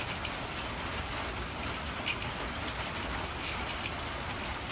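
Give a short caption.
Cat eating wet food from a small metal dish: scattered soft, wet chewing clicks over a steady hiss.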